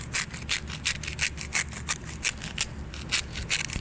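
Hand pepper grinder being twisted, its burrs cracking peppercorns in quick rasping strokes, about three to four a second.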